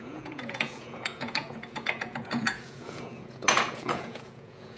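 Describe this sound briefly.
Metal gears and parts of a Bajaj Chetak scooter's gearbox clicking and clinking as they are fitted by hand onto the shafts. The clicks are sharp and irregular.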